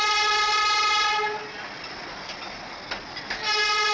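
Darjeeling Himalayan Railway toy train sounding two long, steady blasts on its horn as it runs through a crowded street, over the continuous rumble of the moving train. The first blast lasts about a second and a half; the second starts about three and a half seconds in and is still going at the end.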